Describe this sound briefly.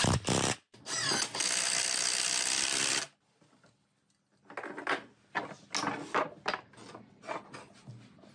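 A Hitachi cordless drill with a twist bit drilling into a clamped wooden frame corner, in three short runs of a steady motor whine, with knocks of wood being handled between and after them.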